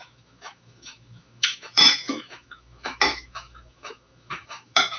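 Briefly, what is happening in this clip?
A fork clinking and scraping against a salad bowl while someone eats.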